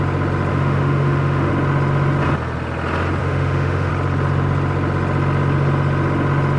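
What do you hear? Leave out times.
Steady running sound of a diesel tractor engine.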